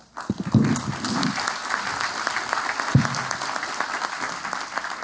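Audience applauding, starting under half a second in and dying away just before the end, with a single thump about midway that stands out above the clapping.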